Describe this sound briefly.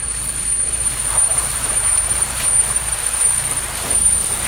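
Four-wheel-drive vehicle's engine running steadily as it drives along a rough dirt track, heard from inside the cab as a low rumble, with a few faint knocks from the bumpy ride. A thin, steady high-pitched whine sits over it.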